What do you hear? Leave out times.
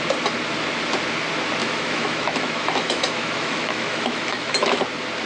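Scattered clicks and light knocks of an electric unicycle's plastic shell parts being handled and fitted.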